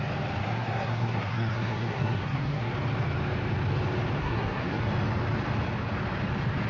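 A freight train passing close by: a steady, loud rumble of locomotive engines and rolling cars on the rails.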